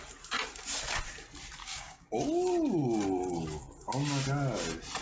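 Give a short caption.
Cardboard record mailer being pulled open.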